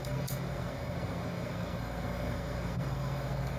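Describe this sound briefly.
A steady low mechanical hum, with a few sharp light clicks and taps from measuring cups being handled while thick acrylic paint is poured.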